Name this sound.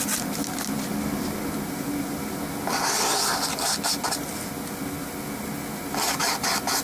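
paintbrush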